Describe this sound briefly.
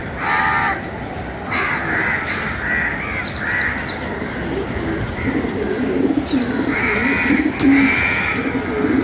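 Domestic pigeons cooing in low, repeated calls, with higher-pitched bird calls repeating over them.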